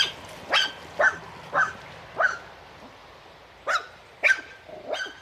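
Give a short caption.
Small dog barking at a running stream.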